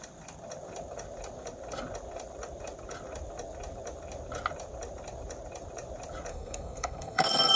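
Westclox America wind-up alarm clock ticking about four times a second, with a faint whir while its hands are turned forward with the setting knob. Near the end its alarm bell starts ringing loudly as the hands reach the set alarm time, showing that the alarm mechanism trips as it should.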